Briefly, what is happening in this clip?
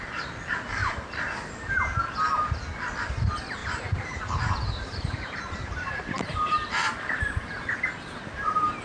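Mixed chorus of New Zealand native forest birds calling over one another: many short chirps and whistled notes.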